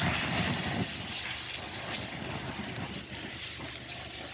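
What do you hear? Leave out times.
Steady hiss of water from a fire hose spraying onto smouldering embers and ash on a forest floor.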